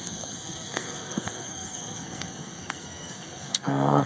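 Campfire of damp logs burning, a steady low hiss broken by a few sharp, scattered pops and crackles.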